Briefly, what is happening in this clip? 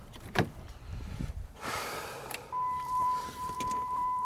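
Jeep Patriot being started.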